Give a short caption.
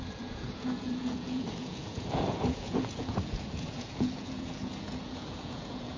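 Model goods train running past on the layout.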